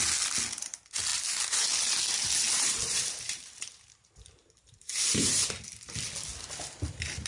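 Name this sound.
plastic bag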